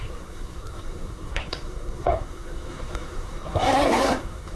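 Light clicks and knocks of a glass bowl and silicone spatula against a plastic pouring container as melted oil is scraped in, with one heavier knock a little past two seconds in. A short rubbing scrape follows near the end as the container slides on the countertop.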